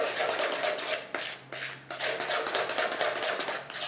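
A metal spoon beating egg into creamed butter and sugar in a plastic mixing bowl, hand-mixing instead of using the electric mixer. The strokes scrape and clack against the bowl in a fast, even rhythm, with a couple of brief breaks near the middle.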